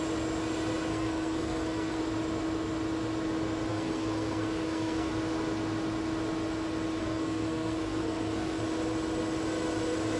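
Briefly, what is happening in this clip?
Diatone 250 racing quadcopter flying laps.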